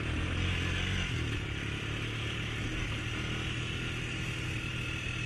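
Honda ATV engine running at a steady pace while riding a desert trail, over a steady rushing noise.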